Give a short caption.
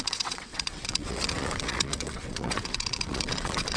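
Mountain bike rolling fast down a rough dirt trail: tyres running over dirt, roots and stones, with the bike rattling and knocking over the bumps and wind rushing on the camera microphone.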